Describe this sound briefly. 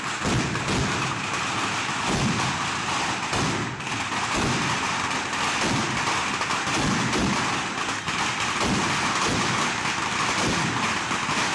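Firecrackers going off in rapid, unbroken succession.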